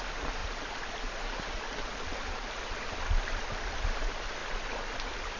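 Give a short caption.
A small creek running shallow over stones and cobbles, a steady rushing babble.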